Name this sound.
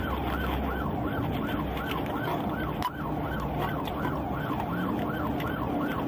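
police siren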